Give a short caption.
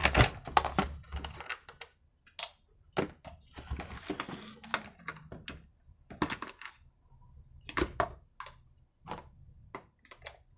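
Irregular clicks and knocks of hard plastic and metal parts as a petrol brushcutter's recoil starter housing and plastic fuel tank are handled and fitted onto the engine on a workbench.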